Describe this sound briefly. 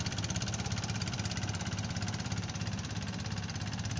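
Zaaga Inotech mini rice combine harvester running steadily as it drives through standing rice, a low engine drone under a steady machinery hiss.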